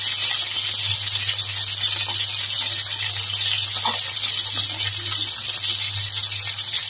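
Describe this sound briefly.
Chicken wings sizzling in hot oil in a skillet, a steady hiss with occasional small pops and spatters.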